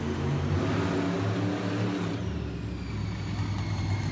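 Monster truck engine running and revving as the truck drives across the dirt course. Its low engine tone shifts about two seconds in.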